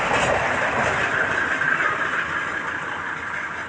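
Engine noise of a passing motor vehicle, fading away over a few seconds.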